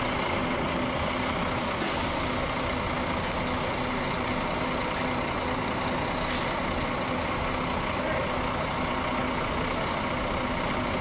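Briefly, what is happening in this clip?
Large diesel coach engine running at low speed as the bus manoeuvres around a terminal lot.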